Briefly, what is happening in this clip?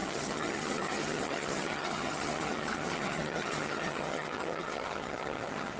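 Model railway train running past at close range: a steady hiss with rapid clicking of the wheels over the rail joints.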